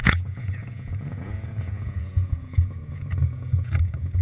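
Two-stroke snowmobile engines idling with a low, pulsing note. There is a sharp knock about a quarter second in, and about a second and a half in an engine revs up, its pitch rising and then holding. Light wind buffets the microphone.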